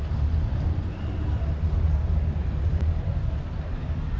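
Steady low rumble of a car engine and road noise at slow street speed.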